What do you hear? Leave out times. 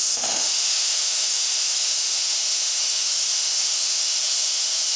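Luch Profi CUT-50 plasma cutter cutting metal: a loud, steady hiss from the arc and air jet that starts abruptly.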